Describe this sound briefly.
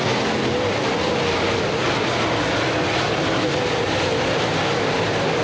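A field of dirt-track race cars racing around the oval. Their many engines blend into one loud, steady, continuous sound.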